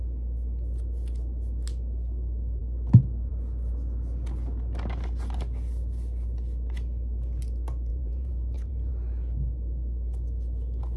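Small clicks and rustling from handling markers, paper and a pair of children's scissors at a table, with one sharp thump about two and a half seconds in, over a steady low hum.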